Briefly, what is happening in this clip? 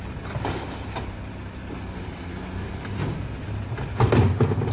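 A split-body rear-loader garbage truck's diesel engine runs at the curb and revs up in several spells as its hydraulics work the tippers and packer. Plastic carts knock and bang now and then as they are tipped and set back down.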